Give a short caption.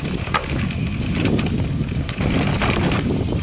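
Wind buffeting the microphone as a mountain bike rolls fast down a dirt trail, with tyre noise and short sharp clicks and rattles from the bike over bumps.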